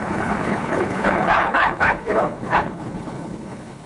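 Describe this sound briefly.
Indistinct men's voices over a steady low hum of street noise.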